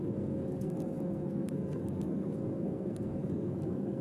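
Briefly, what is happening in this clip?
Airbus A320-family airliner's jet engines at takeoff thrust, heard from inside the cabin during the takeoff roll: a loud, steady rumble with a steady whine.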